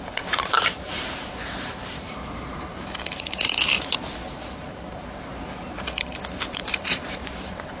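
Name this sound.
scraping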